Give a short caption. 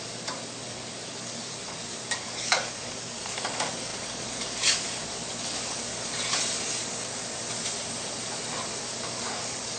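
Hamburger patties sizzling in a stainless steel sauté pan, with scattered clinks and scrapes of a metal utensil against the pan as they are worked.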